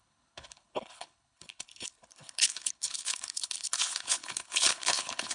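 A trading card pack's wrapper being torn open and crinkled by hand: a few scattered rustles and clicks at first, then dense crackling crinkling for the last three and a half seconds or so.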